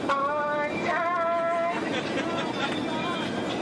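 A voice singing the airline safety instructions with long held notes, over the steady engine hum of the airliner cabin.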